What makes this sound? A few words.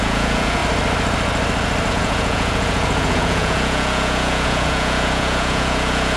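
generator engine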